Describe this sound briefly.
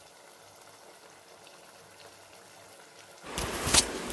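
Thick prawn gravy being stirred with a wooden spatula in a clay pot, a steady wet hiss of simmering and stirring.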